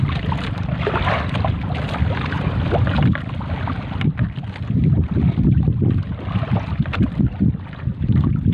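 A wet fishing net being hauled over the boat's side rail, with water splashing and dripping off it. Uneven splashes and thumps come more thickly in the second half, and wind buffets the microphone.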